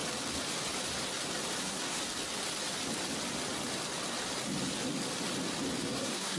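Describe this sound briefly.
Steady rain falling during a thunderstorm.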